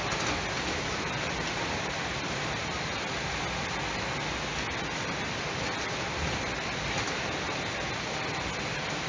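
Steady rumble and hiss heard inside a KL Monorail car running at speed along its elevated guideway, its rubber tyres rolling on the concrete beam.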